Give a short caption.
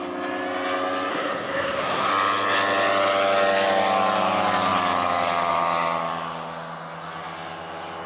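Hirth 520 cc twin-cylinder boxer engine and large propeller of a giant-scale RC Jungmeister biplane model in flight. The engine note swells and fades as the pitch slides up and down through the manoeuvres.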